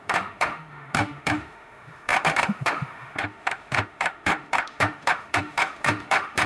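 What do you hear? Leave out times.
Running footsteps on a hard, polished floor.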